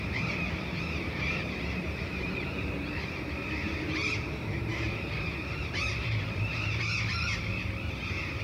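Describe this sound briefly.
Many birds chirping in a dawn chorus.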